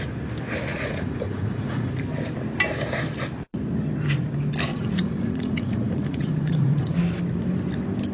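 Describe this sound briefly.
Eating sounds: a metal spoon and chopsticks scrape and click against a steel wok of fried noodles, with chewing.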